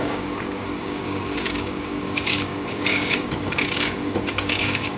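Small kitchen knife paring and cutting a piece of food held in the hand, a series of short, irregular scraping rasps starting about one and a half seconds in.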